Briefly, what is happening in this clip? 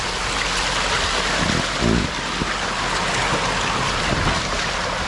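Steady rush of water streaming down an open water slide under an inflatable raft tube, mixed with wind noise on the microphone.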